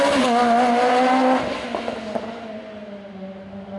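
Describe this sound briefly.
Rally car engines revving hard through a tight slalom course, one car after another. The pitch climbs and drops again and again with gear changes and throttle lifts between chicanes.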